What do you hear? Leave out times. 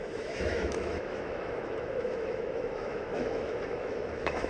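Ice hockey play heard from inside the net.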